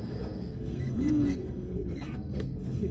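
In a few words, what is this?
voice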